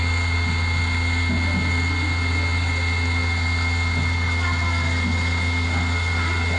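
The small 100 W spindle of a 2417 desktop CNC router running steadily with a low hum and a high whine, while its V-bit engraving tool cuts a shallow line into aluminium plate at a slow feed.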